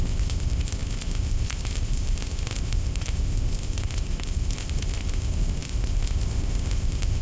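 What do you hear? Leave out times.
A fire crackling: irregular sharp snaps over a steady low rumble.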